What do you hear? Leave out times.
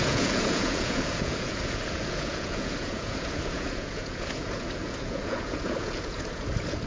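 Rushing, churning water of a dam tailrace running fast past a rocky bank, swollen by heavy flood releases through the dam.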